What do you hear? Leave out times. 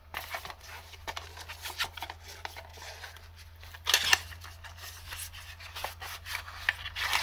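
Cardboard and plastic packaging of a Shimano EW-SD50 Di2 electric wire being opened by gloved hands: rustling, crinkling and scraping as the insert slides out of the box.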